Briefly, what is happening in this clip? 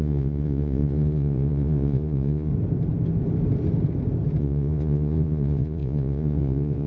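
Steady low rumble of the engines and rushing air heard inside the cabin of an Airbus A330-200 airliner in flight, with a few faint clicks now and then.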